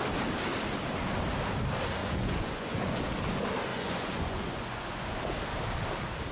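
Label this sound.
lake waves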